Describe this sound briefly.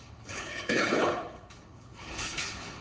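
Metal clanking and scraping in a few drawn-out bursts.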